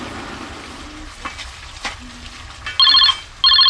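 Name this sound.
telephone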